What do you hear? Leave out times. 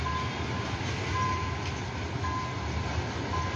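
Goods train passing with a steady, heavy low rumble.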